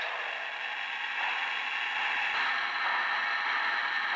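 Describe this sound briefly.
O-gauge model train running on three-rail track.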